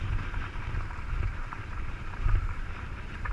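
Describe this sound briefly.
Mountain bike rolling fast down a rough dirt singletrack: wind buffeting on the camera microphone and irregular low thumps from the bumps, over a steady higher rushing of tyres on dirt and gravel.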